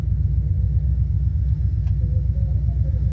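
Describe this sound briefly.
Ford 351 V8 with Holley Sniper fuel injection in a 1966 Fairlane 500, idling with a deep uneven rumble at the drag-strip starting line.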